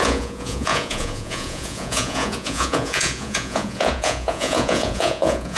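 Clicks and knocks as a graphics card is handled and seated in a PC case: hard plastic and metal parts tapping and clattering against each other. The knocks come faster and louder in the second half.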